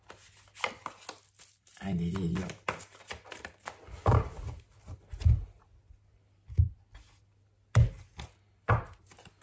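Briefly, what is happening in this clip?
A deck of Santa Muerte tarot cards being shuffled by hand: a continuous patter of card-on-card slaps and rustles.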